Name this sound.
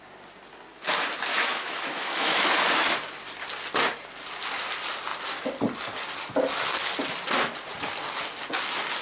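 plastic bag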